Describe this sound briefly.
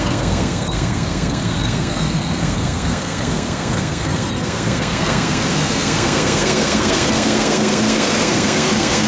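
Automatic rollover truck wash running.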